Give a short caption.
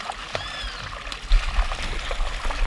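Water splashing and trickling as tambaqui crowded in a seine net thrash in shallow pond water, with scattered small splashes.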